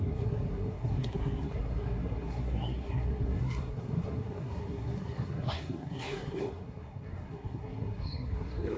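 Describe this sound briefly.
Steady low rumble of street traffic and engines, with a few short horn toots and brief snatches of voices.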